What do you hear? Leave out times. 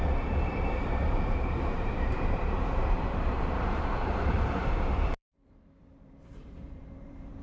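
Light rail tram running, heard from inside the car: a steady rumble of wheels on track with a faint high whine.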